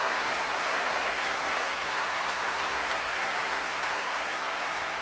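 Large audience applauding, a steady dense clapping that eases off slightly toward the end.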